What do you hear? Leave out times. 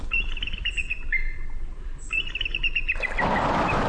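Bird calling in short runs of quick, high piping notes.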